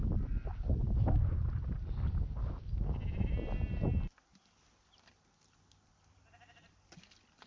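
Loud, gusty wind rumble on the microphone of a selfie-stick camera, which cuts off abruptly about four and a half seconds in, leaving quiet outdoor background.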